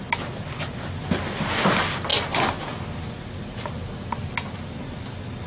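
Scattered light clicks and taps, with a brief rustling scrape and a few sharper clicks about two seconds in: hands handling cabinet parts and hardware.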